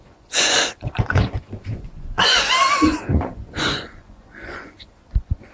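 Short, noisy bursts of a person's breath close to the microphone, the loudest about half a second in and about two and a half seconds in, with a couple of short low thumps about five and a half seconds in.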